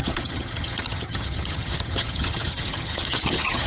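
Dry leaves, twigs and pine needles of forest litter crackling and rustling under a hand working close to the microphone, with scattered sharp clicks and snaps.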